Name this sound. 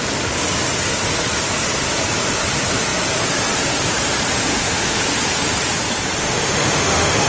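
running water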